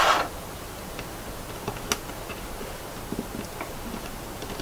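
Small plastic clicks and ticks, a few scattered at irregular intervals, from the joints and parts of a phat! Parfom Asuka action figure being handled and posed. A brief soft hiss comes right at the start.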